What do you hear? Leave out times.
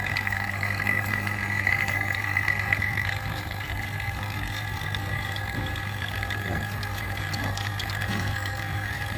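Electric vacuum pump running steadily with a low hum and a high whine, drawing a vacuum on an inverter split air conditioner's R410A refrigerant lines through a manifold gauge set.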